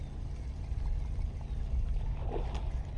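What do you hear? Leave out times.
Wind rumbling on the action camera's microphone on a fishing boat, while a spinning reel is cranked fast to bring a topwater lure in across the surface.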